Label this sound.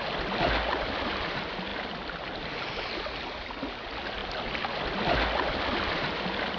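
water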